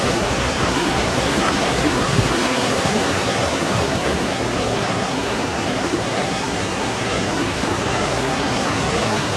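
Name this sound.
ocean surf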